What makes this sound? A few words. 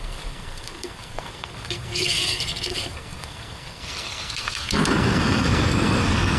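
camp stove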